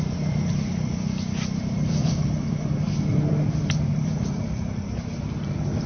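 A steady low mechanical hum, like an engine running, with faint short clicks scattered through it, a sharper one about three and a half seconds in.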